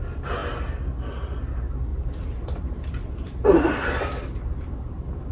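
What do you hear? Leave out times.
A man breathing hard through heavy barbell curls: a run of sharp gasps and puffed exhales.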